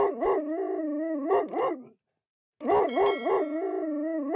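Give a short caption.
A dog gives a few short high whines.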